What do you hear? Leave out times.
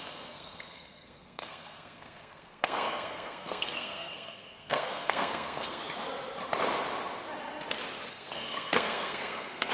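Badminton rally.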